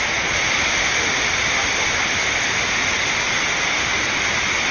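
Waterfall rushing steadily: an even hiss of falling water with no breaks.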